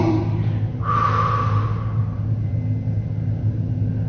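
A woman's audible breath out about a second in, following a brief low voiced sound at the very start, over a steady low hum.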